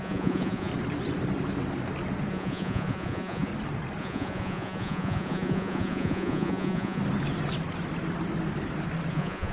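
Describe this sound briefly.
Shallow river water running over stones, a steady low rush.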